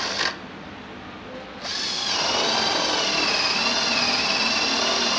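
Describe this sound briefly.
Worcraft CD-20LiP 20-volt cordless drill boring into a wooden plank with a spade bit; its motor whine wavers in pitch as the load changes.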